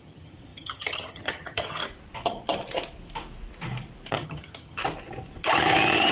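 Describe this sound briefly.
A few light taps and clicks.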